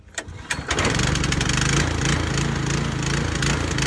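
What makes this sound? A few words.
auger engine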